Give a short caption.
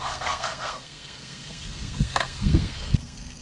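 A metal spoon stirring in a frying pan of hot oil on a portable gas camping stove, knocking against the pan several times, with a stretch of sizzling in between.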